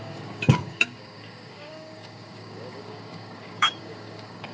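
Glassware and dishes clinking and knocking at a dinner table: two sharp knocks close together about half a second in, then a single ringing glass clink about three and a half seconds in. A faint steady hum runs underneath.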